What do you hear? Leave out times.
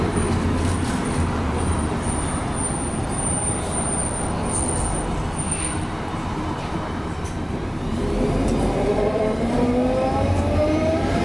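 Bus engine and road noise inside a moving city bus.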